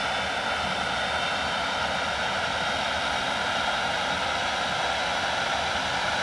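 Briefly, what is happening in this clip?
The two Rolls-Royce Avon turbojets of an English Electric Lightning running steadily on the ground: a constant rushing jet noise with several steady high whining tones above it.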